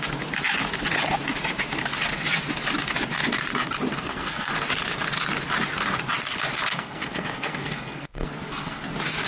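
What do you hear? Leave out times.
Printed foam-board 3D puzzle pieces being handled and pushed together: a faint, irregular run of scraping, rubbing and small clicking taps as tabs slide into their slots.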